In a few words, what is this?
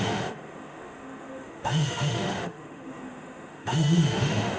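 sewing machine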